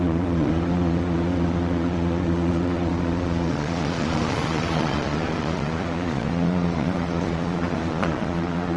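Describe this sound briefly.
Sports car engines idling with a steady low drone.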